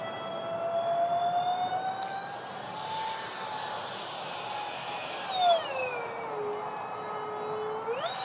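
Whine of the Freewing Su-35 model jet's electric ducted fans in flight, its pitch following the throttle. It climbs slowly, falls away steeply about five and a half seconds in, then jumps sharply back up near the end with a rush of air.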